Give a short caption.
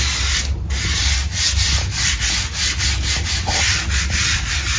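A hand rubbing soft pastel into paper to blend the colour, in quick, evenly repeated scratchy strokes.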